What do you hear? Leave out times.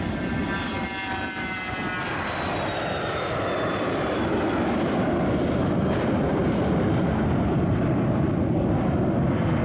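Cessna Citation Latitude business jet's two Pratt & Whitney Canada PW306D turbofans at take-off power.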